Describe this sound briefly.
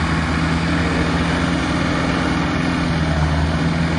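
Farm tractor engine running steadily while working a muddy paddy field.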